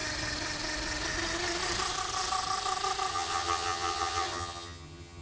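Lightning Rods Big Block mid-drive e-bike motor spinning with no load on light throttle: a steady electric whine over a hiss, which steps up in pitch about one and a half seconds in, then falls in pitch as the motor spins down and stops about four and a half seconds in.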